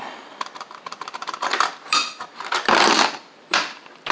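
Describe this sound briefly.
Circuit boards and a clear acrylic plate being handled and fitted together.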